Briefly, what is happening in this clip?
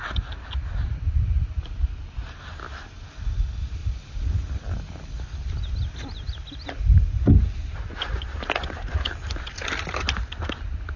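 Saddled horse standing and shifting, with scattered clicks and creaks of the saddle and tack over an uneven low rumble on the microphone.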